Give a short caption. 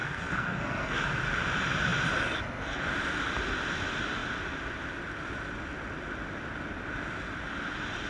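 Airflow rushing over an action camera's microphone during a paraglider flight.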